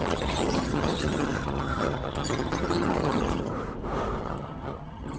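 Steel rolling shutter of a shopfront being pushed up, a long metallic rattle of the slats that dies away a little before the end.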